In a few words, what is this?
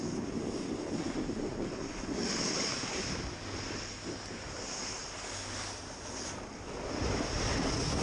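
snowboard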